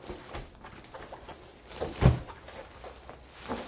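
A large, heavy rolled diamond painting canvas being unrolled, its stiff canvas rustling and crackling, with two louder low thumps, one a little past one and a half seconds in and one near the end.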